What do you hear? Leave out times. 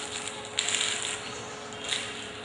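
Small seed beads rattling and clicking in a dish as fingers and a needle pick through them.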